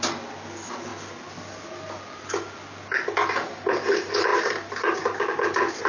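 Peach-faced lovebird pecking and knocking its beak against a hollow plastic container: a few single taps, then from about halfway through a rapid, irregular run of sharp knocks.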